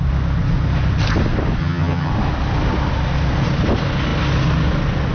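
Car on the move: a steady low rumble of engine and road noise, with some wind noise on the microphone.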